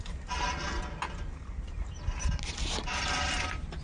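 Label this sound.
goat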